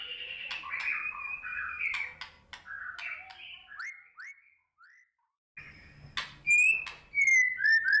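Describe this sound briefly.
Male white-rumped shama (murai batu) singing.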